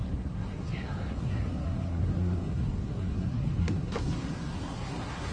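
Motorcycle on the move: a steady low rumble of engine and wind. A short voice-like sound comes about half a second in, and two sharp clicks come about three and a half seconds in.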